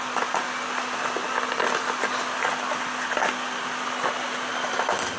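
A small cardboard box being handled and opened by hand: scattered light clicks and rustles of the cardboard over a steady hiss.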